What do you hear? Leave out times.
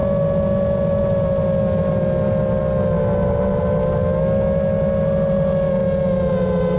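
FPV quadcopter's motors and propellers whining steadily over a low rushing noise.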